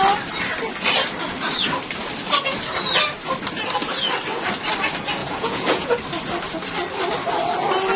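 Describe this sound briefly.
A flock of three-month-old Rainbow Rooster chickens clucking continuously with many short calls while they eat at a feeding trough, with sharp clicks of beaks pecking at the trough.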